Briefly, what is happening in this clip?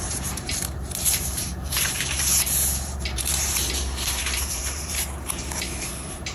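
Pages of a thin paper planner insert being turned and pressed flat by hand: faint soft paper rustles and light brushing, over a low steady hum.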